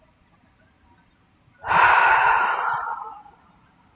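A long, audible sigh: one breath let out, starting suddenly about two seconds in and fading away over about a second and a half.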